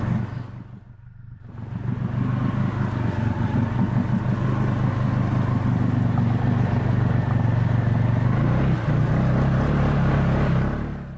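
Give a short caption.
ATV engine running as it pushes through flood water, with the throttle let off and opened again.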